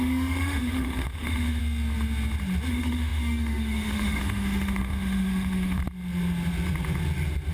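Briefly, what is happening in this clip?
Sport motorcycle engine at racing revs, heard from the onboard camera under a steady heavy rumble of wind on the microphone. Its pitch rises and falls with throttle and gear changes, with brief dips at shifts.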